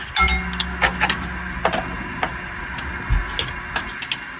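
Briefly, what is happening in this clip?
Scattered light clicks and knocks of tools and parts being handled in a boat's engine bay.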